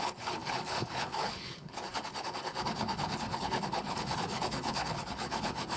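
Rapid, even back-and-forth scraping on the rusty steel of a car's fuel tank beside its strap clamp, rubbing off rust to find the pinhole that is leaking petrol. The scraping stops near the end.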